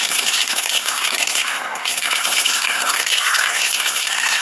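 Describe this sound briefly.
Water gushing from an open outdoor tap and splashing onto cupped hands and a tiled basin as a man washes his hands and face. The splash rises and falls as his hands move in and out of the stream, with a few brief lulls.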